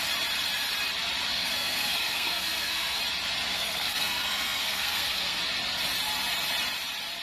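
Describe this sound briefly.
Sawmill band saw running and ripping planks from wadang timber, a steady loud saw noise with a faint whine.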